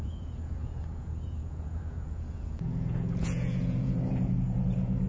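Steady low drone of a running motor, which becomes louder and fuller about two and a half seconds in, with a single sharp click shortly after.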